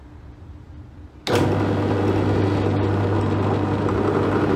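Bench drill press motor switched on about one and a half seconds in, then running steadily with a constant low hum while a 5.5 mm bit is fed down into aluminium rectangular tube.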